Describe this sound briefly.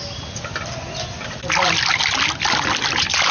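Hens clucking among a run of light clicks and knocks.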